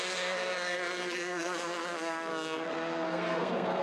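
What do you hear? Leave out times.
Outboard engines of several Formula 350 racing hydroplanes running at high revs as the boats race past. A loud, sustained multi-tone engine whine whose pitches waver and shift against each other.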